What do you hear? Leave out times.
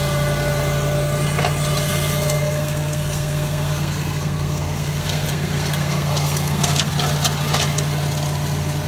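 Ferrari Cromo K40 RS compact tractor's diesel engine running steadily while driving its rear-mounted flail mower through grass, with a few sharp clicks.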